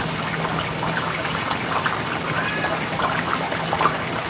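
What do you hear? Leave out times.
A cat feeding at its bowl, its mouth making a steady run of quick, irregular small wet clicks.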